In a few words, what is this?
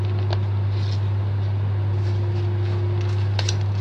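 plastic bag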